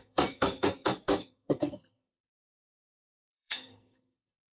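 A hammer tapping a metal candlestick-holder piece clamped in a bench vise: about eight quick, ringing metal-on-metal taps in the first two seconds, then a single clank near the end.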